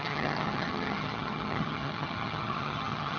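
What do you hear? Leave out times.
Hitachi 310 excavator's diesel engine running steadily under load as it digs and loads stone into a dump truck.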